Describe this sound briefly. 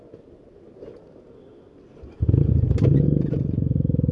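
KTM EXC 250 single-cylinder two-stroke dirt bike engine running on a muddy trail.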